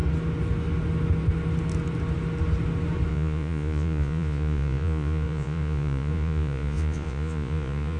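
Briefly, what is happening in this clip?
Jet airliner cabin while taxiing: a steady engine hum over the low rumble of the wheels on the taxiway.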